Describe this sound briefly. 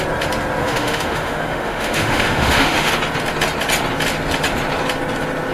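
Inside a Scania Citywide natural-gas (CNG) city bus under way: the engine and drivetrain hum in steady tones that slowly rise and fall with speed, over road and tyre noise. A few knocks and rattles come through.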